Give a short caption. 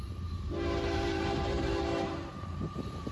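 Approaching Florida East Coast Railway freight train's lead diesel locomotive sounding its air horn in two long chord blasts.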